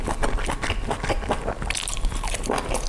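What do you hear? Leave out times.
Close-up chewing and mouth sounds of a person eating boiled dumplings: a dense, irregular run of sharp clicks and bites.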